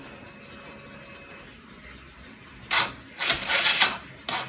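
Honda Verza's electric starter cranking the single-cylinder engine in short, sluggish grinding bursts starting about three seconds in, without the engine catching: the battery is too weak to turn it over properly.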